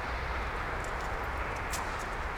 Mariánský Týnec monastery, Kralovice, Czechia - chapel ambience
Ambience inside the magnificent chapel of the monastery. Recorded during the 'Architecture of the Senses' seminar organized by the Agosto Foundation.